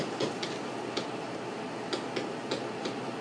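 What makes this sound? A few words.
stylus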